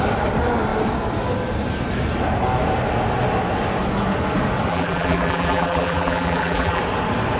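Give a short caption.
Loaded double-stack intermodal well cars rolling past, a steady rolling noise with irregular wheel clicks and clatter.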